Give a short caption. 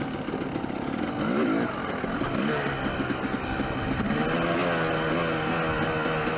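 Dirt bike engine running under load as the bike is ridden over a rough trail, its pitch rising and falling with the throttle.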